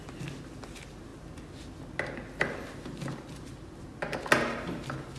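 Screwdriver tightening the Torx screws on a Compak PKE coffee grinder's upper burr chamber, with a few light clicks and knocks of tool on grinder, the loudest about four and a half seconds in.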